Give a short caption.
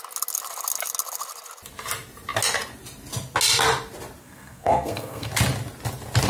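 A long screwdriver unscrewing screws from the plastic housing of a rechargeable halogen spotlight: irregular clicks, scrapes and small metal clinks, with the housing shifted and handled between them.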